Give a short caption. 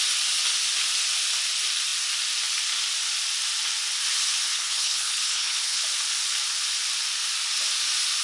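Minced meat sizzling hard in hot oil in a stainless steel frying pan.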